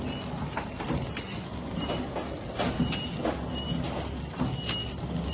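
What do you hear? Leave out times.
Automatic flow-wrap pouch packing machine running, wrapping detergent cakes in film.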